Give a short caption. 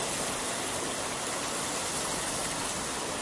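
Small mountain waterfall and stream rushing steadily. A bird sings a short trilled phrase several times over it.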